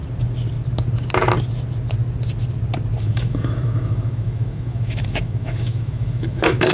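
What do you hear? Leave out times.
Handling noises from hands pulling cotton wick through a small metal coil: a few short scratchy rustles and light clicks.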